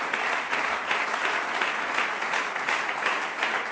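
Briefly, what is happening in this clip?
Audience applauding steadily: a dense, even clatter of many people clapping at once, without a break.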